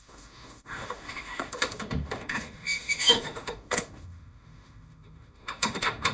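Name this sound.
metal parts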